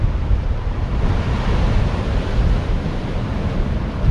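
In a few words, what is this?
ocean waves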